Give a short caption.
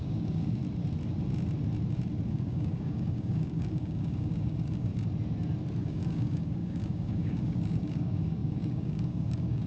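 Steady low rumble inside a Boeing jet airliner's cabin during the climb after takeoff: the engines at climb power and the rush of air past the fuselage, with a few faint steady whines above.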